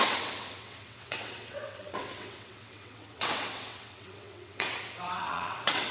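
Badminton rally: rackets striking a shuttlecock back and forth, six sharp hits about a second apart, each ringing on in the hall's echo. The last hit is a jump smash.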